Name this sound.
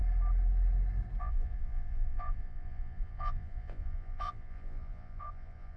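car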